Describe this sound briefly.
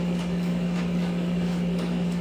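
Steady low hum of a running appliance motor, with a constant low tone and a few faint, scattered ticks.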